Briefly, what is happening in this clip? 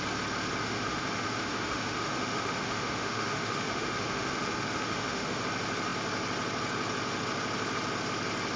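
BMW X5 engine idling steadily with the air conditioning switched on, while the electric radiator cooling fan stays silent: the fan has failed even though it is getting current.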